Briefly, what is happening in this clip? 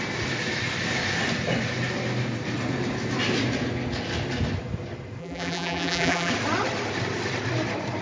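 Miniature DC model steam tram running on the layout's track.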